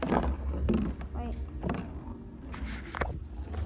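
A Beyblade spinning in a plastic stadium, with a few light knocks and scrapes of the top and plastic. A steady low hum runs underneath.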